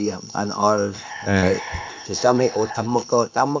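A man making wordless, chicken-like vocal calls in a quick run of short voiced sounds.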